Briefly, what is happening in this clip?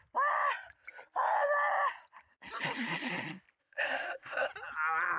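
A man groaning and crying out in a string of short, strained vocal sounds, ending in a long wavering cry.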